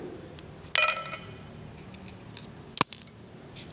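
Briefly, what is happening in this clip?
Broken pieces of hardened steel clinking against each other and the trimming die as they are handled.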